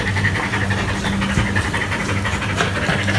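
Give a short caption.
A dog panting quickly and faintly over a low, steady hum, with a few soft clicks.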